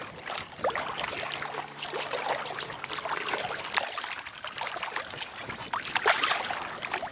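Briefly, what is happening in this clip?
A double-bladed paddle dipping and splashing, with water lapping around an inflatable pack raft.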